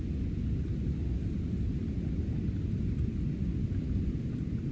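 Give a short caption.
Wind rumbling steadily on the microphone, a low, even roar with no let-up.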